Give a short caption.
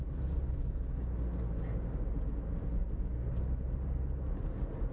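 Inside the cabin of a 2011 Toyota RAV4: its 2.0-litre four-cylinder engine and road noise during brisk driving, a steady low rumble.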